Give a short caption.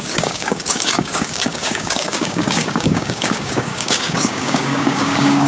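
Footsteps on a concrete sidewalk: irregular sharp clicks and knocks of shoes while walking.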